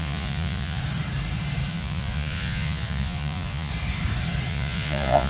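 Distant jet airliner engines running, a steady whine with several high tones over a low rumble.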